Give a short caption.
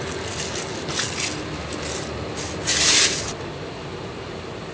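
Plastic bag rustling and crinkling as it is pulled off a mound of raw meat.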